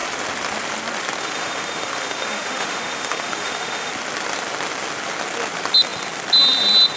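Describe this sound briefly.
Steady hiss of rain falling on a football pitch.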